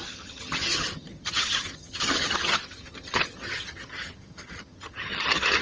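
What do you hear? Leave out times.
M398 steel knife blade slicing through a thin paper napkin in a sharpness test: repeated faint, short tearing strokes with paper rustling.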